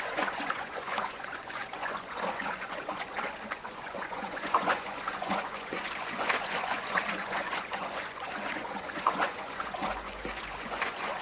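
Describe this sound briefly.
River water splashing and rippling unevenly as a wildebeest swims across.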